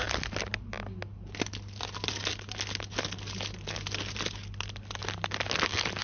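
Plastic snack packets crinkling and rustling as they are handled close to the microphone, with many sharp crackles, over a steady low hum.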